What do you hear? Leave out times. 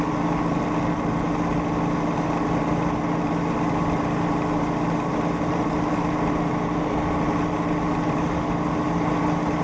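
Small engine of a homemade rail speeder running at a steady speed as the cart rolls along the track, a constant even hum with no change in pitch.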